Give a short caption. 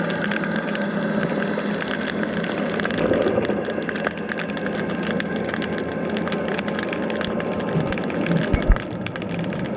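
Underwater ambience recorded by a submerged camera: a steady motor hum carried through the water, over a constant fine crackle, with an occasional knock.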